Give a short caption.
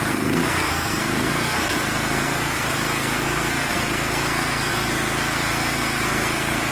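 Honda GX390 single-cylinder engine running while it drives a 3D-printed two-stage regenerative supercharger by belt.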